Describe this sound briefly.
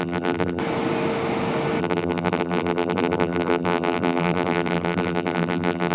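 Steady in-flight cabin noise of a Boeing 737-800: the CFM56 turbofan engines' hum and air rushing past the fuselage, with a few faint constant engine tones.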